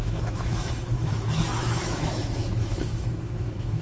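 Quilting cotton fabric rustling as it is unfolded and handled, loudest about a second and a half to two and a half seconds in, over a steady low hum.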